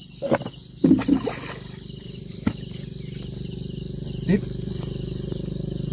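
Steady insect buzz under a low drone that grows louder from about one and a half seconds in, with a few short voice sounds and a faint click in between.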